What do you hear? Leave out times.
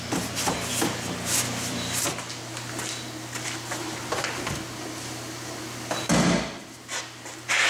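A run of sharp knocks and thumps as the Honda Odyssey's plastic rear-quarter interior trim panel is struck by hand to snap its clips home.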